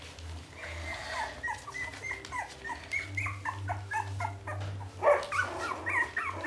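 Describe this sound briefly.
Young beagle puppies whining and yelping, several high cries that slide down in pitch and repeat on and off.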